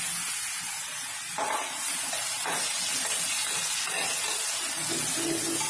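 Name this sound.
frying food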